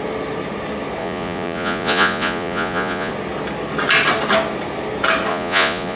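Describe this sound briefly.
Hand tin snips cutting a strip from thin sheet metal: a string of short, crisp snips, unevenly spaced, about a dozen in all.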